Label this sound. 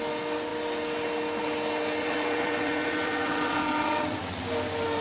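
train horn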